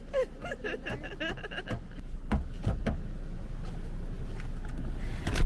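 Low rumble of a car, building after the first couple of seconds, with a few sharp knocks.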